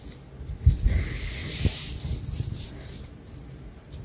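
Handling noise: a few soft bumps and a light rustle as small model car wheels and the cloth under them are handled.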